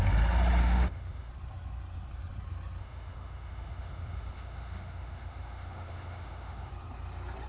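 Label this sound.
jeep engine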